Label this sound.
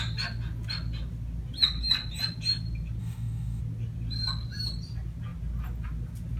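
dog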